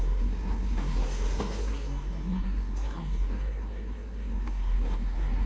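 Backhoe loader's diesel engine working under load as the backhoe digs out roots, its engine note shifting as the load changes. A few sharp knocks and cracks from the bucket tearing at the roots and stalks, the clearest about one and a half seconds in.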